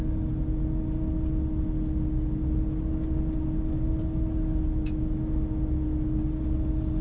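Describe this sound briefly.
Snowcat grooming machine driving steadily along a snow trail, heard from inside its cab: a constant low engine rumble with a steady, unchanging hum over it.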